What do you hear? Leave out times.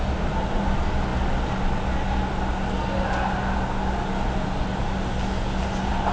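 Steady low rumble with a constant hum, engine- or traffic-like background noise.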